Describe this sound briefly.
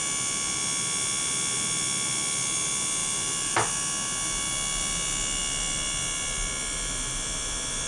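Steady electrical hum with many steady tones from the small liquid-circulating pump and ultrasonic equipment running.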